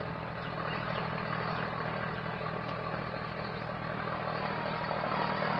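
Steady low hum with a faint hiss: background room noise with no distinct events.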